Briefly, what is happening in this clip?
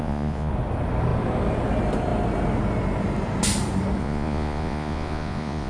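City street traffic: a steady rumble of passing cars and heavier vehicles.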